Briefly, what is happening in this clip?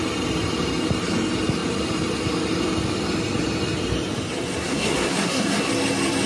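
Lathe spinning a truck flywheel while a belt-driven tool-post grinder's abrasive wheel grinds its friction face to resurface it: a steady machine whir with a grinding hiss.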